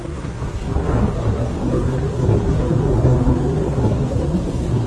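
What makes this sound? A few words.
thunder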